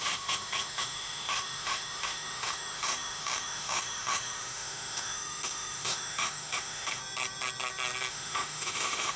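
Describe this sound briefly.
Rotary tool (Dremel) grinding the rough edges of a 3D-printed plastic part. The sanding band meets the plastic in short repeated strokes.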